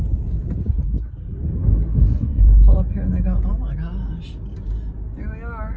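Low rumble of a car rolling slowly over uneven ground, heard from inside the cabin, with a louder low bump about two and a half seconds in.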